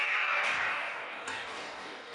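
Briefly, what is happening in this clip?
Volleyball rally in a large sports hall: the ball is struck with several sharp hits that echo around the hall, and sneakers squeak on the court floor between them.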